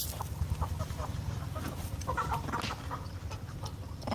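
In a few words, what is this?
animal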